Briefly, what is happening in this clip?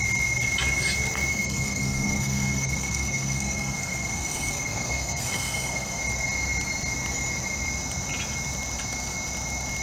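Night insects trilling steadily in a continuous chorus.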